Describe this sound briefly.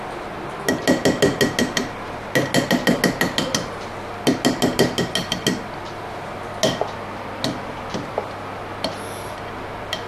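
Chalk tapping against a blackboard as dotted lines are drawn.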